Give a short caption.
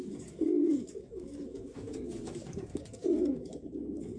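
Racing pigeons cooing: a run of low coos.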